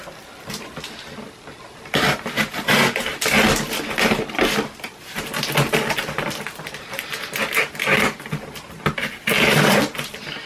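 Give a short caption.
Packing tape on a cardboard box being cut and pulled open with a small blade, the cardboard scraping and rustling in irregular bursts with sharp clicks.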